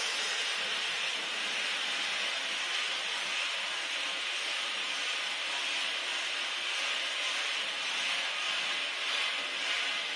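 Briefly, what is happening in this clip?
Steady hissing rush of roasted kernels pouring out of the rotating drum of a continuous nut roasting machine as it discharges.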